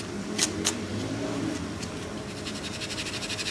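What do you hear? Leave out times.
Fingernails scratching and scraping loose, poorly adhered spray paint off an M1A rifle stock, in stretches that swell and fade, over a steady low hum.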